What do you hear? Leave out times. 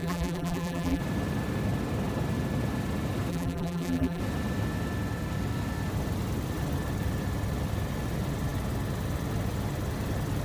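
Helicopter in flight heard from inside the cabin: a steady, loud rotor and engine drone with a thin, steady high whine over it.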